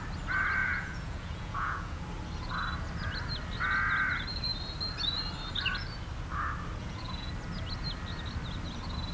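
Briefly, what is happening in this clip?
Woodland ambience: birds calling at scattered intervals, several louder calls among fainter high chirps, over a steady low rumble.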